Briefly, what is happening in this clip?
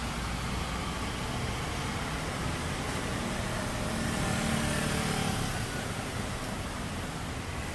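Steady hiss of rain.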